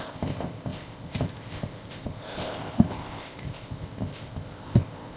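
Silicone spatula patting and smoothing a dense meatloaf mixture in a glass loaf pan: irregular soft thumps and scrapes, with a sharper knock about five seconds in.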